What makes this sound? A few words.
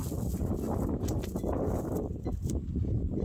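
masking tape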